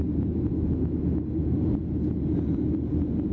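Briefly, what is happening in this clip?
Steady engine and airflow noise inside the cabin of a Boeing 737-800 in flight, heard as a deep, even rumble from its CFM56 turbofans with no change in level.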